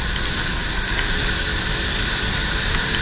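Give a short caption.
Motorcycle engine running with road and wind noise while riding.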